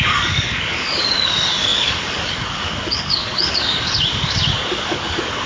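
Small songbirds singing: thin, high whistled notes, a falling slur about a second in, then a quick run of rising-and-falling notes from about three to five seconds in, over a steady outdoor hiss.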